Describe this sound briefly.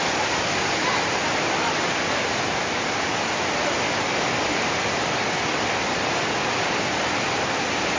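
Floodwater rushing down a swollen, muddy river in spate: a steady, loud rushing with no letup.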